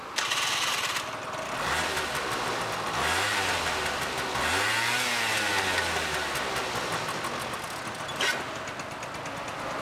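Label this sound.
scooter engine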